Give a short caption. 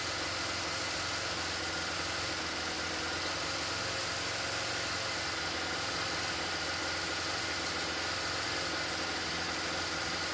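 Freshly rebuilt Jowett Javelin flat-four engine running steadily, soon after its first start since the rebuild.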